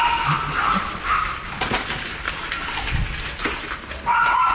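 Puppies whining in high-pitched cries, loudest at the start and again near the end.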